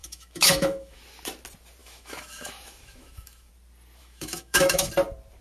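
Split firewood being loaded into the metal fuel chamber of a wood-fired gasifier boiler: pieces clunk and clatter against the metal and each other. There are two loud clunks, about half a second in and about four and a half seconds in, with lighter knocks between.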